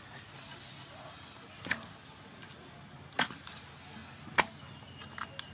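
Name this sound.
water pouring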